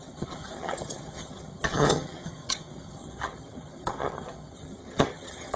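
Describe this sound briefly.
Hands rolling a sheet of dough spread with walnut filling into a tight log on a floured counter: faint rubbing, pressing and rustling of the dough.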